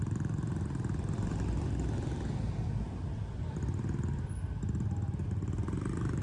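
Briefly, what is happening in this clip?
Motorcycle running along a wet road amid tricycle and car traffic.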